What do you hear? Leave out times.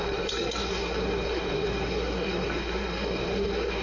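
Scattered sharp clinks of metal hand tools against metal engine parts, about eight in all.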